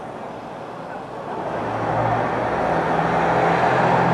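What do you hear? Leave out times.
Street traffic: a car drives past close by.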